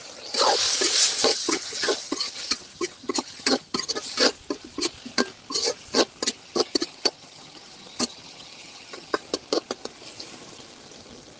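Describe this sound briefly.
A metal spatula scrapes and clinks against a wide metal karahi while chopped vegetables sizzle in oil.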